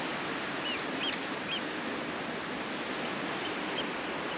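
Steady hiss of surf on the shore, with a few faint short high bird calls: three close together about a second in, then two fainter ones later.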